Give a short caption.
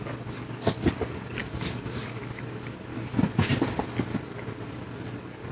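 Cats' paws knocking and pattering on a wooden floor as they pounce and scramble. The soft knocks come irregularly.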